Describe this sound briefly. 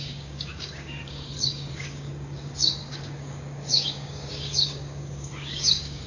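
Red-rumped swallows chirping at their mud nest.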